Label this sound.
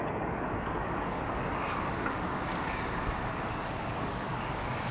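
thunder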